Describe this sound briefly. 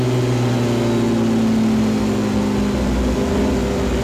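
Rusi Gamma R200 motorcycle engine under way.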